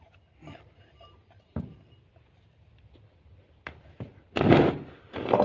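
Crushed garlic being knocked and scraped out of a wooden mortar into a plastic bucket of wheat bran. There are a few sharp taps about a second apart, then two louder rustling scrapes near the end.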